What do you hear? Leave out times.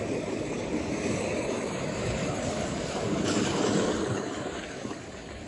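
Small ocean waves washing in over a cobble beach.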